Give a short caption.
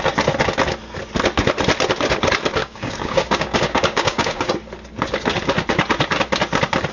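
Fried chicken wings in sticky chili sauce shaken hard inside a lidded plastic Gladware container: a fast, continuous rattle of thuds against the plastic walls.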